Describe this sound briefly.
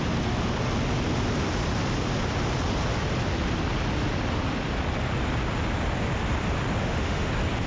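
Car at track speed, heard through strong wind rush over an exposed hood-mounted microphone. The engine note shows faintly beneath the wind, rising under acceleration a few times.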